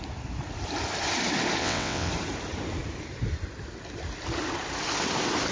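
Small waves washing up on a sandy shore, the surf swelling and fading twice, about three and a half seconds apart.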